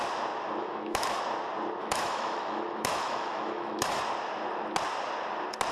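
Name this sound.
pistol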